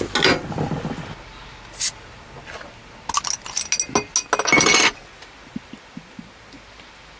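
A glass beer bottle clinking against a metal bottle opener as its crown cap is prised off, in a string of sharp clicks that ends in a short hiss about five seconds in.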